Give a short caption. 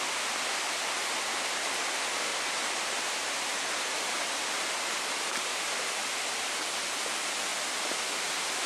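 Rushing water from a stream or waterfall.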